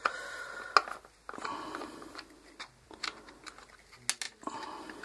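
Screwdriver undoing small screws that hold a circuit board in a plastic housing: several short scraping, grinding turns broken by sharp clicks of the tool and screws.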